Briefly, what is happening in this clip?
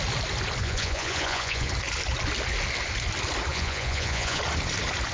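Wind rumbling on the microphone over small waves washing at the water's edge, with a few faint clicks.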